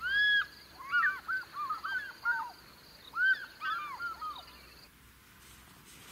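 A bird calling: short rising-and-falling notes, one near the start and then two quick runs of several notes each, around one and three and a half seconds in.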